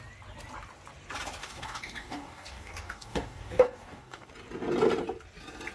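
Shallow water in a concrete crayfish tank sloshing and splashing as a roof-tile shelter is lifted, with a few sharp knocks of the tile. The loudest knock comes a little before the middle, and a swell of splashing follows about a second later.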